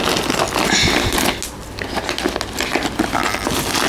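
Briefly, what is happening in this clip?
Plastic-wrapped first aid packets crinkling and a nylon kit pouch rustling as a hand rummages through a first aid kit, with irregular small clicks and rustles.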